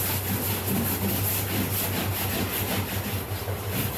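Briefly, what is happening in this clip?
A sponge in a rubber-gloved hand scrubbing sofa upholstery with cream cleanser.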